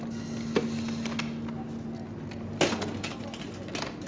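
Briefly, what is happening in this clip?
Keys jingling and clicking in the lock of a metal post-office box.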